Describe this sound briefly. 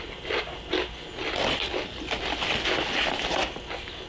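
A potato chip being chewed with the mouth close to the microphone.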